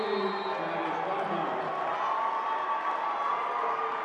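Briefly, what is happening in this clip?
Basketball game sounds on a hardwood gym court: a ball bouncing and sneakers squeaking in short chirps, over steady crowd chatter.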